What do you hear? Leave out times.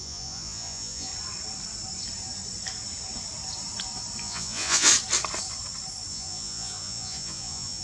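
Steady high-pitched drone of an insect chorus.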